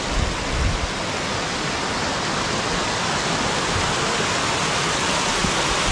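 Small river waterfalls and cascades spilling over rock ledges, a steady rushing of water.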